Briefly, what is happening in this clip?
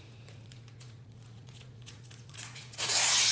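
Clear plastic self-seal poly bag being handled, with light crinkling.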